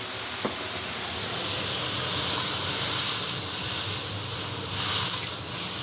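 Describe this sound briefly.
Hot water just poured into a very hot wok of stir-fried pork belly and green beans, hissing and sizzling steadily as it boils up in a cloud of steam. A metal spatula stirs and scrapes the wok now and then.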